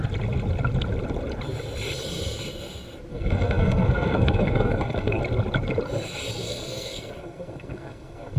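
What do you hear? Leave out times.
Scuba diver breathing through a regulator, heard underwater.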